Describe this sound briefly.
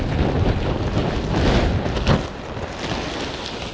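Bagged wood-chip mulch being poured out of its plastic bag onto a garden bed.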